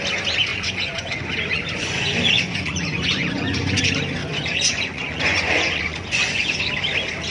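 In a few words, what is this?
budgerigar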